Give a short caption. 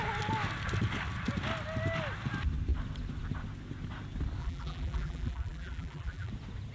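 Horses galloping through a cross-country water complex.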